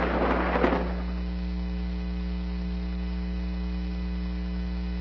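The noisy crackle after a nearby lightning strike dies away in the first second, leaving a steady electrical mains hum with a buzz of many overtones.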